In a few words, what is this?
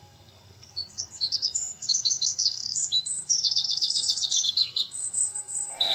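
bird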